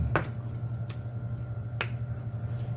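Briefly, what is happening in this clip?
Close-miked eating sounds from chicken wings being chewed and picked at.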